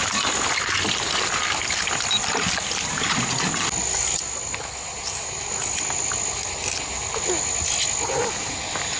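Steady, high-pitched insect drone, like crickets. A dense run of sharp clicks and crackles fills the first half, with scattered single clicks after.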